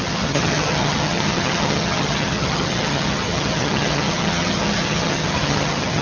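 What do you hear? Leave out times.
Steady, loud rushing noise spread evenly from low to high pitches, with no distinct events.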